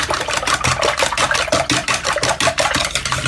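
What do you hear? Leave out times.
Metal wire whisk beating raw eggs in a plastic mixing bowl.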